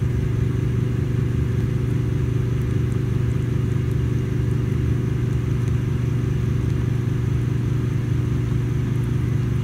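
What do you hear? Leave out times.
Steady low machine hum.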